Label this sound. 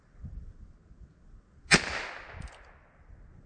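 revolver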